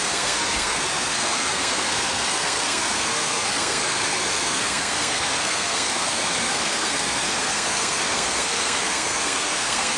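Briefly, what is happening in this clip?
Amicalola Falls, a tall mountain waterfall cascading over rock ledges, rushing steadily.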